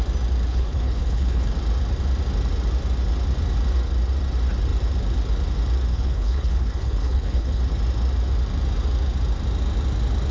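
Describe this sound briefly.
Steady, loud low rumble of flight-deck noise in a Boeing 737-300 on final approach, from the airflow and the engines, with a few faint steady high tones above it.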